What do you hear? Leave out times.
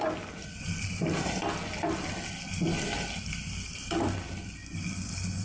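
Sliced onions sizzling in hot oil in a pan.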